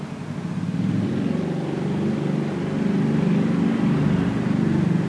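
A motor vehicle passing by: a low engine rumble that swells from about half a second in and fades near the end.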